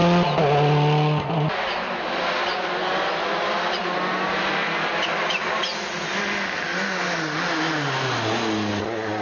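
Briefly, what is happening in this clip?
Lancia Delta Proto S7 rally car's engine revving up and down over and over as it weaves through a cone slalom, each gate bringing a drop and a fresh climb in pitch.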